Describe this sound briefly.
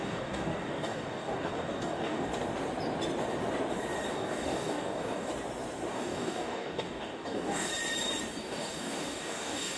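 Passenger train carriages rolling past on the tracks with a steady rumble and clatter.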